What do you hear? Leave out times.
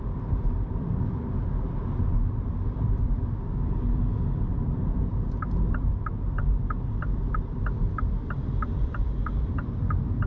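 Road and tyre rumble from a 2023 Mini Cooper SE electric car being driven.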